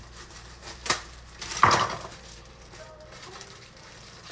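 Cookware and utensils clattering: a few sharp knocks, the loudest a ringing clatter a little past one and a half seconds in.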